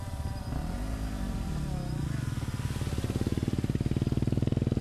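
Off-road motorcycle engine running with a fast pulsing beat; its pitch swings up and back down once about half a second in, then settles and grows louder over the last couple of seconds.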